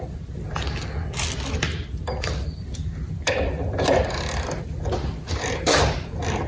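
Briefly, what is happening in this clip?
Hand ratchet and socket tightening an oil cup into a 6.0 Powerstroke oil rail: faint, scattered ratchet clicks and light metal clinks.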